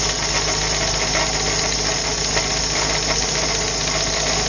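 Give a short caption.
Metal-working lathe running steadily while a spinning aluminium workpiece is drilled from a tailstock drill chuck.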